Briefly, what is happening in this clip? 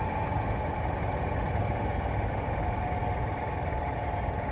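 Riding on a small commuter motorcycle (TVS Sport): its engine runs steadily under the road and wind noise.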